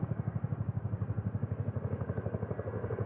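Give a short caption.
Columbia Model 234 Chinook tandem-rotor helicopter approaching and descending to land, its two rotors beating in a rapid steady rhythm over the whine of its twin turboshaft engines.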